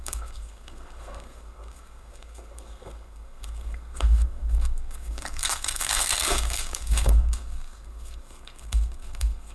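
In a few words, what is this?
card pack wrapper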